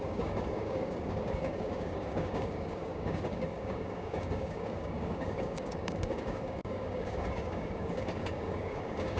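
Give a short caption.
Passenger train in motion, heard from its open-sided car: a steady rumble and rattle of the car's wheels rolling along the track.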